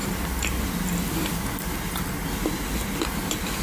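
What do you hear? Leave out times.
Close-miked chewing of a green macaron.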